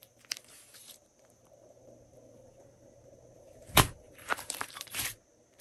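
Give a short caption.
Hands kneading and squeezing a large mass of glossy slime: irregular wet crackling and sharp popping of trapped air bubbles.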